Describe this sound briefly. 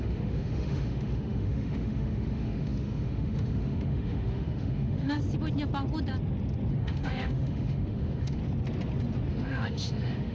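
Steady engine and tyre noise of a car driving on a wet road, heard from inside the cabin.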